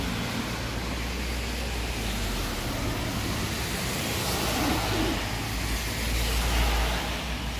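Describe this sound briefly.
Rain falling steadily, with cars passing on the wet road several times, their tyres swishing through the water.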